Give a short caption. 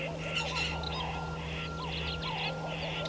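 Egyptian geese and their goslings calling: repeated clusters of short, high-pitched peeps and calls, over a steady low hum.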